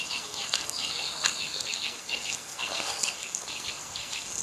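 A small bird chirping in quick runs, several short high chirps a second, each dropping in pitch. A few faint clicks sound under it.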